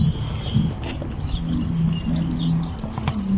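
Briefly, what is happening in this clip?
Wooden spoon stirring thick boiling pea soup in a cast-iron cauldron, with soft bubbling and scattered light knocks and clinks.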